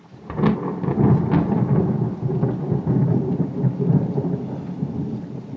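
Thunder in a heavy rainstorm: after a moment of rain, a sudden sharp crack about half a second in and another soon after, then a long deep rumble that slowly dies away.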